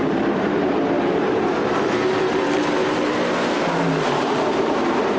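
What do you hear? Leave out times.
Race trucks' engines running together around a dirt oval: a loud, steady drone whose several pitches waver and shift as the trucks lap.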